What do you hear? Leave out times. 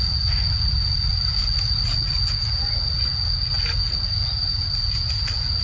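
An insect's steady, high-pitched trill held on one unchanging tone, over a low rumble.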